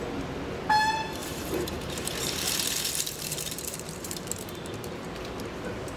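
A single short, loud horn-like toot about half a second in, over a steady low outdoor rumble, with a brief rush of hissing noise around two and a half seconds in.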